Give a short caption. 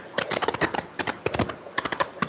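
Chalk on a chalkboard being written with.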